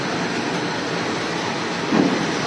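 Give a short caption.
Automatic cardboard V-cutting grooving machine running, cutting V-grooves in rigid-box boards as they feed through, heard as a dense, steady machine noise.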